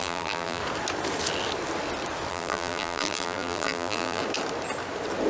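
Irregular small clicks and ticks of a screwdriver working a Phillips screw out of a plastic lawn mower handle, the sharpest cluster about three to three and a half seconds in, over a faint steady background hiss.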